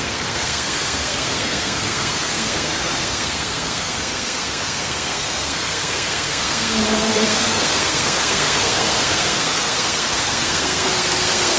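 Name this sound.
waterfall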